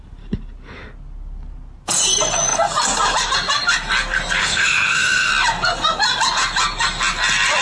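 Loud shrieking laughter that breaks in suddenly about one and a half seconds in and goes on in quick pulses, about four a second.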